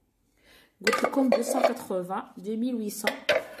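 Dishes and kitchenware clinking and knocking as they are handled, starting about a second in after a brief silence.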